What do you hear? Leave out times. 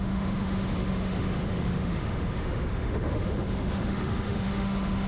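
Honda CBR600RR's inline-four engine running at a steady freeway cruise, under heavy wind rush on the microphone.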